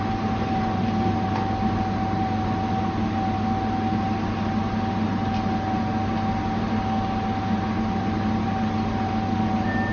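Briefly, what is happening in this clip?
Interior running noise of a Pesa 120Na Swing tram.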